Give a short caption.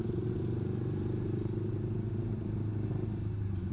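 Suzuki GSX-R150's single-cylinder engine running through a WRX GP5K1 aftermarket full-system exhaust as the bike slows.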